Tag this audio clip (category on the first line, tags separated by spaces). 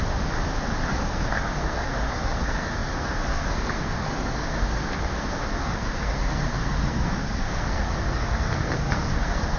Soundscapes > Nature
alice-holt-forest artistic-intervention Dendrophone modified-soundscape nature phenological-recording soundscape weather-data